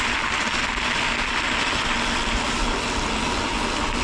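Steady wind rushing over the microphone, with the bicycle's tyres rolling along the trail as it is ridden.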